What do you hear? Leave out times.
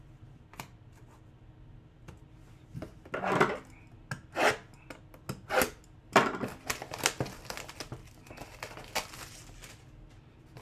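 A foil trading-card pack and its wrapping being torn open and crinkled by hand, in scattered bursts of rustling with short handling clicks.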